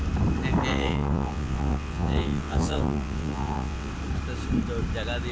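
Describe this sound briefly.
Steady low rumble of wind on the microphone and a two-wheeler running along a road while riding.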